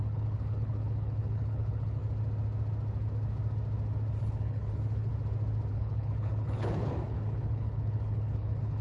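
Caterpillar C15 diesel of a Peterbilt 389 idling, heard from inside the cab as a steady low hum. About six seconds in there is one short, loud burst of noise.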